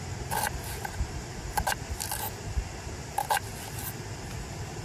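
About five short clicks and knocks of small objects being handled, at irregular intervals, over a steady background hiss.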